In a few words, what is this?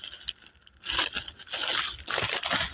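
plastic packaging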